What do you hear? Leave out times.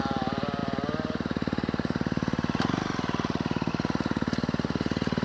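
Dirt bike engine running steadily at trail-riding revs.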